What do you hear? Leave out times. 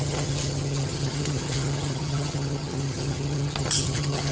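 Leaves rustling and a few sharp snaps as plants are handled and pushed through while walking in dense garden growth. A steady low hum runs underneath throughout.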